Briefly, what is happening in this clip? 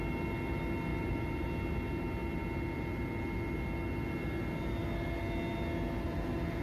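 Helicopter in flight heard from inside the cabin: loud, steady engine and rotor noise with a constant whine over it.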